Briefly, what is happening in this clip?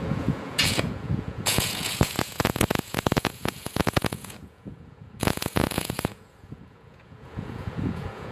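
Stick-welding arc crackling and spitting as a joint in steel tube truss members is welded.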